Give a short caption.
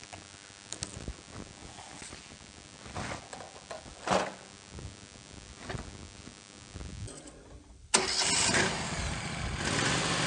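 A few scattered knocks and clunks.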